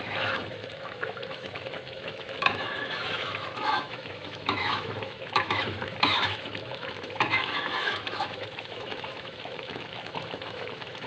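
A metal spatula stirring and scraping through a thick, bubbling coconut-milk jengkol curry in a metal wok, in irregular strokes over a steady simmering sizzle. The sauce is being cooked down to thicken and dry it. The strokes come often at first, then thin out over the last few seconds.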